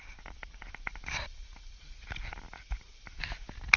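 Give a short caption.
Water splashing and lapping around a camera held at the water's surface as a man swims.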